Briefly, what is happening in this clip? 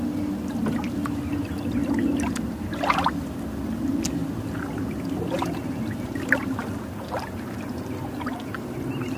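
Outdoor ambience beside a slow canal: a steady low rumble with water trickling and scattered short clicks.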